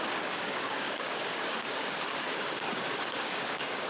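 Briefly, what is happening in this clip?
Steady rushing background noise with a few sharp taps as a knife pommel strikes wild hazelnuts on a flat stone.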